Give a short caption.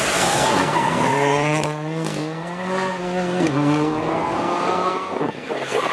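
Turbocharged four-cylinder rally cars passing at full speed one after another, their engines revving hard with the pitch climbing and dropping through gear changes. On the loose corner, the tyres throw gravel.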